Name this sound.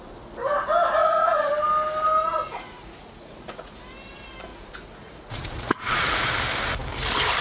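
rooster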